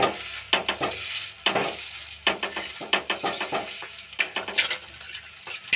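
Opened puff pastry patty warming on a hot frying pan: light sizzling with irregular crackles and clicks as it is pressed down by hand.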